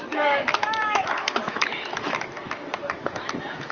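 Several people shouting and calling out in high, excited voices, loudest in the first second, with a few sharp knocks scattered through.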